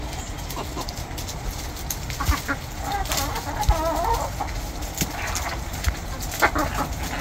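Backyard hens clucking quietly, with a few short calls and a longer wavering call about halfway through.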